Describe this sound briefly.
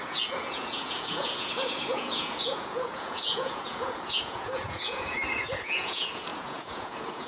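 Small songbirds chirping.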